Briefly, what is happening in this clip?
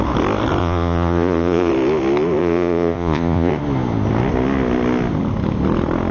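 Motocross bike engines racing round a track, their pitch rising under throttle and dropping back over and over, with more than one engine heard at times.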